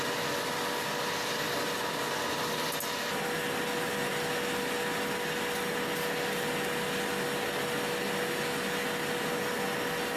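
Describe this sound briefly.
Steady machine drone: an even hiss with a constant hum running through it. There is no hammering.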